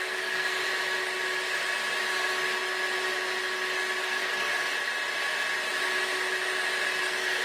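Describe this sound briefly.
Vacuum motor drawing air through a vacuum-forming table, running steadily and loudly with a high whine while a heated plastic sheet is pulled down over a window plug.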